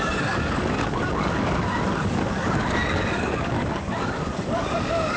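Expedition Everest roller coaster train running fast along its track, with wind rushing over the microphone and a steady rumble. Riders scream at the start, briefly in the middle, and again near the end.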